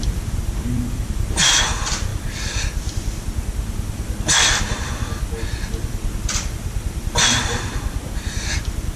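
A weightlifter's heavy breathing during barbell back squats: a sharp, forceful exhale about every three seconds, once per repetition, three times. Each is followed by quicker, fainter breaths.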